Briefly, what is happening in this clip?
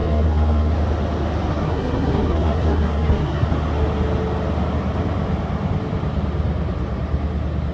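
Class 43 HST power car's diesel engine working as the train pulls away.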